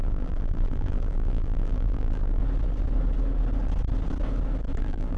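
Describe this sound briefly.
Mercedes-Benz Citaro G C2 articulated bus's rear-mounted engine idling steadily while the bus stands still. Heard from close behind the engine compartment, it is a loud, even hum.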